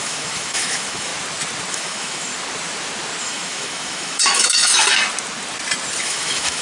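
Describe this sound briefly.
Sharp metallic clinks and scrapes in scattered bursts as the wood fire under a galvanized bathtub is tended and embers are handled around a small metal pot, over a steady faint background hiss.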